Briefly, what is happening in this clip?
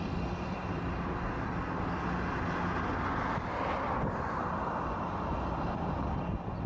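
Steady low engine hum and city traffic noise around a rail yard.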